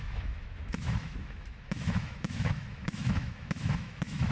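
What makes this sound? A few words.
fireworks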